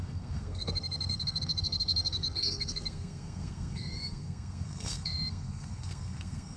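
A bird calling: one long, even whistled note of about two seconds that twists up at its end, then two short hooked chirps. Under it is a low rumble of wind on the microphone, with one faint tick about four and a half seconds in.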